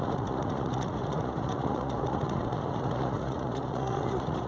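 Car driving on a paved road, heard from inside the cabin: a steady mix of engine and tyre noise.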